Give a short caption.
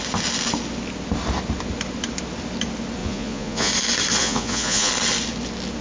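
Flux sizzling as a soldering iron melts solder onto a stained glass seam.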